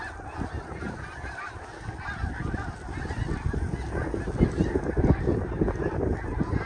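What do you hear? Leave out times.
A large flock of snow geese calling overhead, a continuous chorus of many overlapping honks, with wind rumbling on the microphone in gusts.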